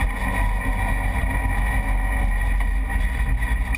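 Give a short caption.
Side-by-side UTV engine running steadily under way on a dirt trail, a constant drone with a steady whine. The pitch rises and falls a little as the throttle and speed change.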